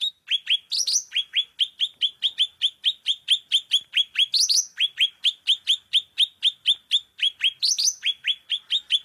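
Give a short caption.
Cucak ranting leafbird giving its fighting call.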